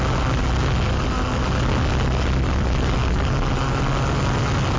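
Yuneec Q500+ quadcopter's motors and propellers running steadily as it hovers, heard loud from on board as a constant low hum with a hiss over it.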